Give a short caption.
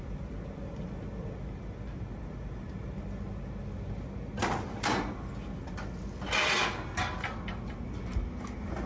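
Knocks and clatter of old HVAC equipment and a hand truck being moved out of a trailer and across concrete, over a steady low engine rumble.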